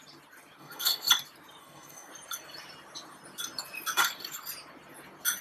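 Metal spoon clinking and scraping against a ceramic bowl while tossing paneer cubes with salt and pepper: a handful of light, irregular clinks.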